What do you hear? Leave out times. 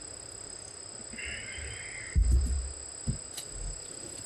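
Light handling sounds of eating at a wooden table: scattered small knocks and clatters.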